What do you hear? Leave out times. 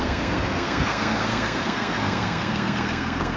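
Road traffic going by, engine and tyre noise.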